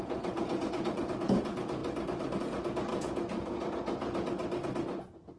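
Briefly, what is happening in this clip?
Home embroidery machine stitching a small fill area in medium-peach thread.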